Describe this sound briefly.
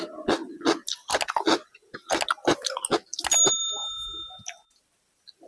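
Fingers mixing rice and curry on a plate: a run of sharp, irregular clicks and squishes.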